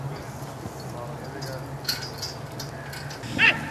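A flock of birds calling in scattered short cries over a steady low hum, with one louder, sharper call near the end.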